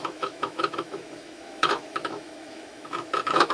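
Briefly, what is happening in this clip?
Hot tip of a plastic-welding iron scraping and tapping along a welded seam in a plastic refrigerator shelf, a rapid run of short scratches as the melted plastic is smoothed.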